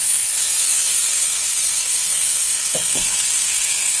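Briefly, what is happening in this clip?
Pieces of raw meat sizzling in hot oil with onion and garlic paste in a black iron kadai: a steady frying hiss.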